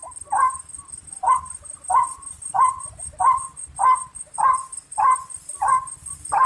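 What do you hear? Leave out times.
White-breasted waterhen calling.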